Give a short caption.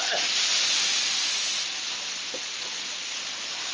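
Flambéed fajitas hissing and sizzling in a cast-iron skillet after liquor is poured on and set alight.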